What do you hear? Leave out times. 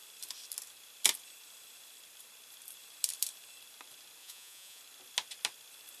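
Scattered sharp clicks and taps of small die-cast metal model parts and a screwdriver being handled.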